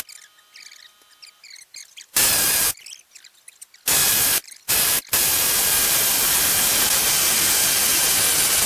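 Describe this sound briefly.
Pneumatic needle scaler hammering paint and rust off the cast-iron base of a Bridgeport milling machine, a harsh rattling hiss.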